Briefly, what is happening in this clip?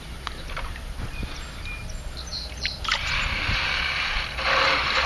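Hooked largemouth bass thrashing and splashing at the water's surface on a tight line.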